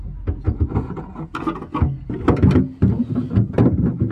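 Irregular clicks, knocks and scraping as a plastic gas-outlet housing and its copper pipe are pushed into a hole in a van's steel sill and pressed against the bodywork.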